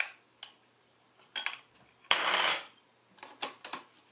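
Clicks and clatter of a camera body and a Nikon 300 mm f/4 telephoto lens being handled on a tabletop while the lens is fitted to the camera, its rear cap taken off and set down. A series of short sharp clicks, with one louder rasp lasting about half a second halfway through.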